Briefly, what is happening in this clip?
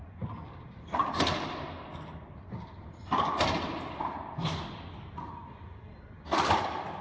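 Racquetball rally: about fifteen sharp cracks of racquets striking the ball and the ball hitting the court walls, each ringing with echo in the enclosed court, often in close pairs.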